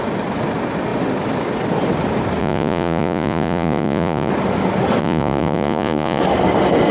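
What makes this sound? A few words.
train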